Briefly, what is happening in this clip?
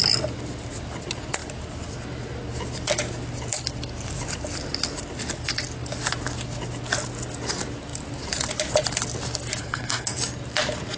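A rubber sleeve being slit with a razor knife and peeled off a small air cylinder.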